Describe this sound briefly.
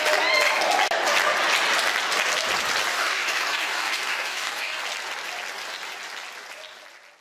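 Audience applauding.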